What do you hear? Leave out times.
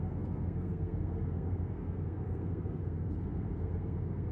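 Jet airliner cabin noise in flight beside the wing engine: a steady low rush of air and turbofan engine.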